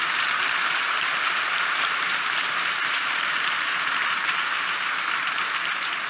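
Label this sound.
audience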